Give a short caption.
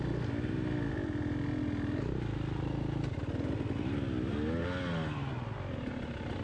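KTM 300 XC-W two-stroke dirt bike engine running at low speed, the throttle worked up and down constantly, with several quick revs that rise and fall.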